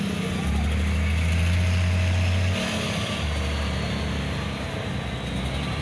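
Racing truck's diesel engine running at low revs as the truck moves slowly at walking pace: a deep, steady drone that drops away briefly about two and a half seconds in, then comes back.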